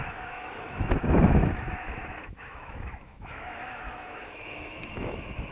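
Wind buffeting the microphone in gusts, loudest about a second in and again near the end, over the faint whine of an electric RC scale crawler driving up loose sand.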